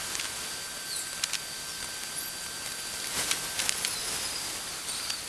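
Steady hiss with a faint high whine, broken by scattered sharp clicks and a few short high chirps, with a tight cluster of clicks a little before the middle.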